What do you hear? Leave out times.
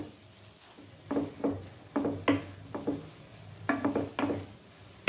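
A utensil stirring and scraping in a frying pan as tamarind and wilted gongura leaves are fried until the tamarind softens.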